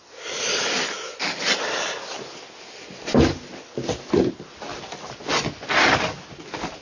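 Footsteps crunching in snow and the rustle of a padded winter suit as a person walks past and away, with one sharp thump about three and a half seconds in.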